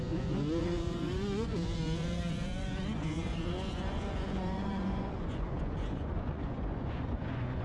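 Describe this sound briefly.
Dirt bike engine revving hard under the rider, its pitch sweeping up and down quickly as the throttle is worked.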